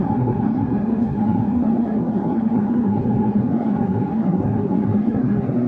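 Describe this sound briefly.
Class 158 diesel multiple unit's underfloor diesel engine and transmission running under power, heard from inside the carriage as a steady whine over a low drone.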